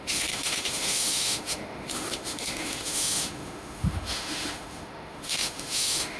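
Parchment paper rustling in short bursts on a baking sheet as hands press puff pastry pieces into place, with a soft knock about three and a half seconds in.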